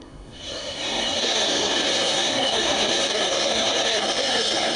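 XHDATA D-109 shortwave radio's speaker giving steady static hiss on 17790 kHz in the 16 m band, with no station audible: the signal is not coming through. The hiss fades in about half a second in and is at full level by about a second and a half.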